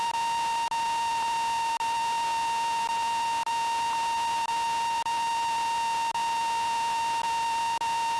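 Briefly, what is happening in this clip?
Analog TV set receiving no signal after the station's analog transmitter has gone off the air: loud static hiss with a steady high whine near 1 kHz running through it, broken by short irregular dropouts.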